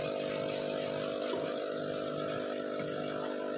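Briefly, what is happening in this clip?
Aquarium air pump humming steadily, with a faint hiss of bubbles from the air line.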